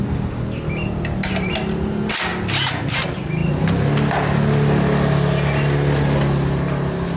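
A small motor running with a steady hum. Its pitch rises about three seconds in and eases back down near the end, and several sharp clicks and knocks fall in the first half.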